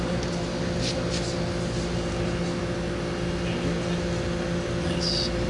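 Window air conditioner running, close to its grille: the steady hum of several tones from a smooth-running rotary compressor, under the rush of the fan's airflow.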